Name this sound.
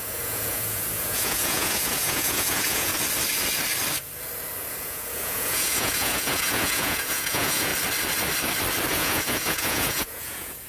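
air blow gun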